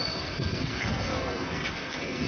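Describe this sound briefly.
Passenger train carriages rolling past at close range with a steady rumble.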